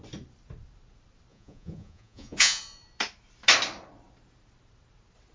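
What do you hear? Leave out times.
Hammer working a metal light-fixture bracket loose from a ceiling: light taps and scrapes.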